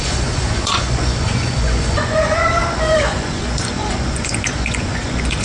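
A rooster crowing once, faint, about two seconds in, one slightly arched call lasting about a second. A sharp click about a second in and a few light clicks later.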